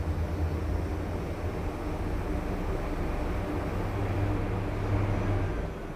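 DN Solutions SMX 3100ST mill-turn center spinning a heavy cast-iron brake rotor while a ceramic insert turns it dry, with no coolant: a steady machine sound with a low hum. A sharp click sounds near the end.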